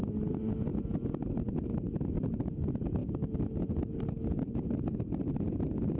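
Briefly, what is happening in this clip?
Motorcycle engine under way, its pitch climbing and dropping back again and again as the rider accelerates and shifts through the gears, under heavy wind rush on the microphone.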